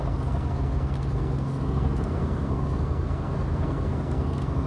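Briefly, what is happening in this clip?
1998 Robinson R44 Clipper helicopter running on the ground: a steady drone from its Lycoming six-cylinder piston engine, with a fast, even beat from the turning main rotor.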